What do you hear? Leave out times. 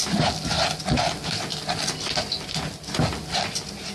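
Silicone spatula stirring raw rice grains in a non-stick frying pan: irregular light knocks and scrapes against the pan with the grains rustling. The rice is being toasted in butter and oil with fried spices before any liquid goes in.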